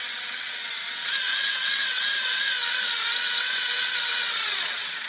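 Power drill-driver on its slow gear driving a thick screw into hardwood: a steady motor whine that gets louder about one and a half seconds in, its pitch wavering under load, then slowing down and fading near the end.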